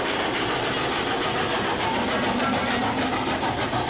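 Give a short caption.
Steam whistle of an ex-Canadian National 0-6-0 steam locomotive.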